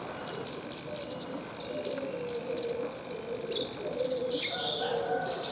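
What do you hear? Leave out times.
Birds calling: low, wavering cooing notes again and again, with short high chirps above them, over a steady high-pitched whine.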